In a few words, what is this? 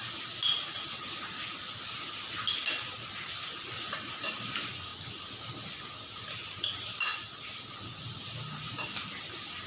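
cutlery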